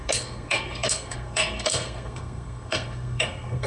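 Hand ratchet on a 12 mm socket clicking in separate sharp ticks, about two a second and unevenly spaced, as a bolt is snugged up.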